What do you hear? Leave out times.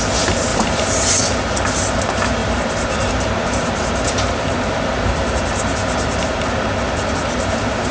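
Rubber eraser scrubbing back and forth over pencil lines on drawing paper, heard as a few short scratchy bursts over a steady background hum.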